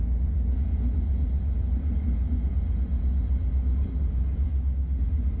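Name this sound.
diesel locomotive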